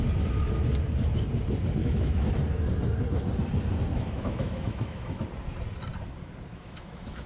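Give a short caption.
Auckland AM class electric multiple unit passing close by, its wheels rumbling on the rails.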